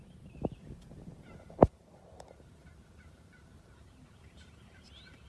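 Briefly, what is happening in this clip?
Osceola wild turkey gobblers calling and gobbling.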